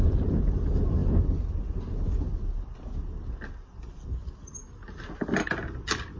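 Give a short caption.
A shave hook scraping the lead seam clean on a flue pipe before welding, with a few sharp knocks as the pipe is handled. Under it runs a low rumble that swells and fades.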